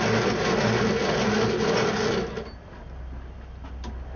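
Turnell & Odell metalworking lathe running steadily, then switched off and dropping away sharply about two seconds in, leaving a low hum. A couple of light metallic clicks follow near the end as a chuck key goes into the chuck.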